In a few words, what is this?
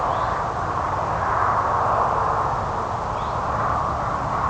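ambience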